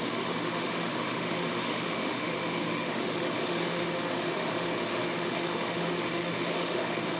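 Steady hum with an even hiss from the 300-gallon reef aquarium's running equipment: pumps and circulating water.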